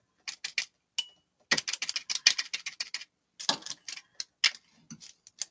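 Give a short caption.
Light, quick clicking and tapping of a brush stirred against the inside of a glass jar of coffee, with a few single clicks from the jar being handled before and after.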